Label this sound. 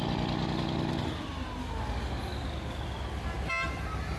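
boat engine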